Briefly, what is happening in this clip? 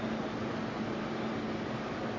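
Steady cabin noise inside a Toei 10-300 series subway car, with a constant low hum under an even rush of noise.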